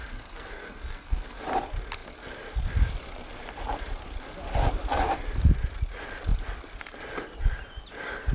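Rockrider XC50 mountain bike rolling downhill on a dirt singletrack: tyres crunching over dry earth and leaves, and the bike rattling, with irregular low thumps as the wheels hit bumps.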